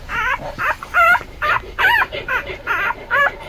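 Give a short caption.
Newborn whippet puppies squeaking and whimpering.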